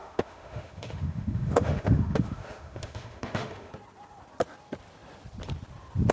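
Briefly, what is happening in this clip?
Basketball thudding on a hard outdoor court and knocking against the backboard and rim during layups.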